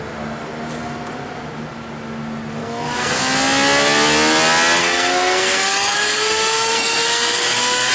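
Moto2 race bike's Honda 600 cc inline-four engine, breathing through a prototype LeoVince titanium exhaust, run up on a dyno. After a quieter steady hum, about two and a half seconds in it gets much louder and climbs steadily in pitch through the revs under load, a dyno power run.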